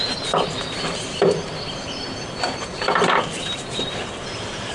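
Knife and small cardboard box handled on a wooden table as the box's seal is cut and the box opened: two single sharp knocks about a second apart, then a quick cluster of clicks and taps about three seconds in.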